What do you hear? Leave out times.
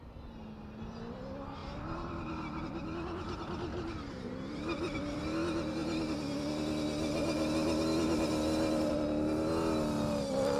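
Toyota Hilux Dakar rally car's V8 engine driving hard through sand, its pitch rising and falling with the throttle and growing louder as it comes closer.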